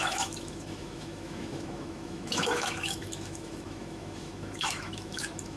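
Water poured from a drinking glass into a stainless steel pot of sugar for syrup, splashing in a short pour at the start and again about two and a half seconds in, with fainter splashes near five seconds. A low steady hum runs underneath.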